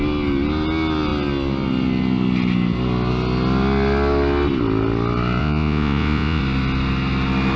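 Onboard sound of a mini-bike engine on track, its pitch rising and falling as the rider accelerates, backs off for a corner and accelerates again, with wind rush over the microphone.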